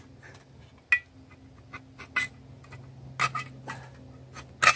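Knife tip being tapped through the lid of a tin can with a baton to open it without a can opener: sharp metallic taps, about one a second and irregularly spaced.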